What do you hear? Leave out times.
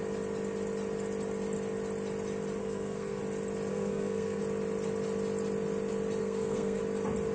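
Aquarium pump humming steadily, with water bubbling at the surface of the tank.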